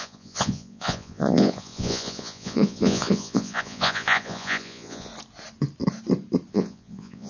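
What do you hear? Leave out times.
Two dogs play-fighting, an English bulldog puppy and a small short-haired dog, giving short play growls and grunts.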